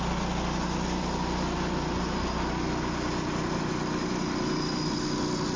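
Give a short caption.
Frontier OS27 bandsaw mill running, its band blade sawing through an ash log as the head is pushed along.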